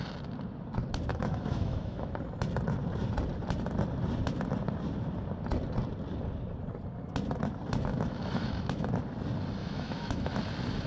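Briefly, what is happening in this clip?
Aerial fireworks shells launching and bursting in quick succession: a dense run of sharp bangs and crackles over a continuous low rumble.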